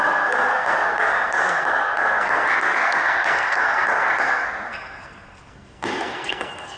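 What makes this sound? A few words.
applause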